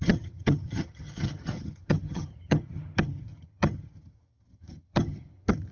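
Hands thumping down on a rigid extruded-polystyrene foam insulation board (pink Foamular NGX), pressing a cut board into a wooden floor frame so it seats between the joists. About a dozen dull knocks, roughly two a second, with a short pause about two thirds of the way through.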